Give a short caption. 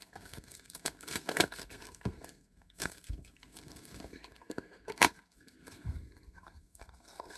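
Clear plastic shrink wrap crinkling and tearing as it is pulled off a cardboard trading-card box, in irregular crackles.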